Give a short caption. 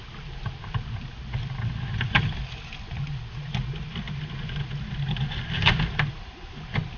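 Radio-controlled scale rock crawler driving slowly over creek rocks: an uneven low drivetrain hum with sharp clicks and knocks as its tyres and chassis strike the stones, several times.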